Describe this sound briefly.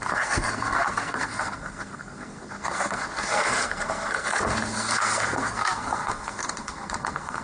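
Pages of a hardback picture book being handled and turned.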